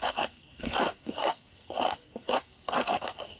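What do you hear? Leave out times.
Wooden rolling pin pushed back and forth over small seeds on a wooden board, crushing and grinding them with gritty scraping strokes that come in quick repeated runs.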